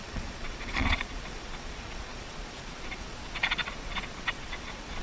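Irregular clusters of sharp clicks, an unwanted clicking noise on the recording, over a faint background haze. The loudest moment is a low rumble with clicks about half a second in.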